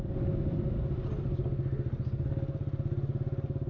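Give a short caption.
KTM 200's single-cylinder engine running steadily as the motorcycle rides along at an even pace.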